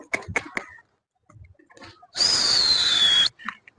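Pigeons' wings clapping rapidly as the birds take off, dying away within the first second. About two seconds in, a person's loud whistle about a second long, falling slightly in pitch, as the keeper drives the released flock up.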